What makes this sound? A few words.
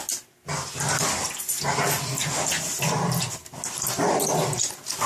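dog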